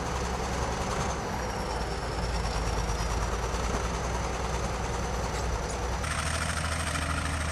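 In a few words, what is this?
bulldozer engine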